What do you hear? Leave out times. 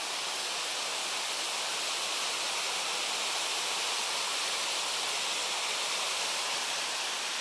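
Small cascade waterfall on the Aluoja stream.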